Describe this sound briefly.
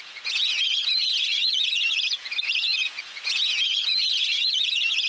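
Lesser whistling ducks calling.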